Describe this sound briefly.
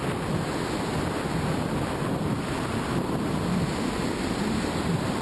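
Loud, steady wind noise from air rushing over the hang glider's wing-mounted camera microphone in flight.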